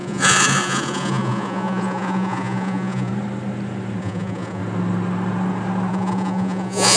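Short breath noises from a man sitting in a stopped car: an exhale about half a second in, then a sharp sniff through the nose near the end, the loudest sound. Under them runs the car's steady low hum.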